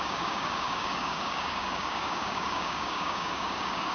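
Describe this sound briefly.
Water pouring from a drain's exit pipe and rushing down a creek channel in a steady whitewater rush, running high after heavy rain.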